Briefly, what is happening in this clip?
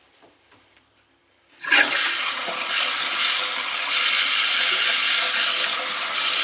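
Boiling water poured from a cooking pot into a slow-draining bathtub drain, splashing steadily.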